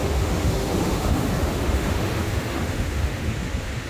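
Ocean surf breaking and washing up the beach, with wind buffeting the microphone in a low rumble.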